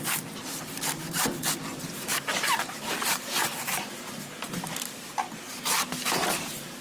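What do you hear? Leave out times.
A large knife trimming the husk off a young coconut on a wooden chopping block: irregular chops and scraping cuts through the fibrous husk.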